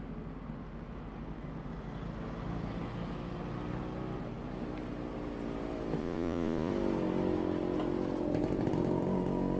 In the fishing port, Traffic Sound
Zoom H2n MS +XY